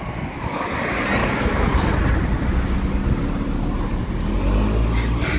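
A car running: a steady low engine hum with road noise, swelling a little partway through.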